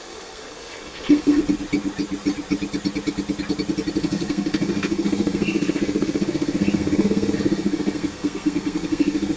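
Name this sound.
engine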